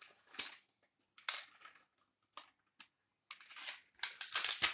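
Foil packet crinkling and rustling in irregular spurts as powdered gulab jamun mix is shaken out of it into a steel tray, with a couple of soft knocks, one about half a second in and one near the end.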